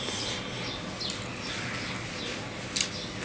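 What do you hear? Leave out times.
Eating by hand: fingers mixing rice and curry on a steel plate, and chewing, with scattered short sharp clicks.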